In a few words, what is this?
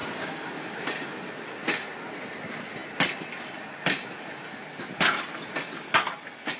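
train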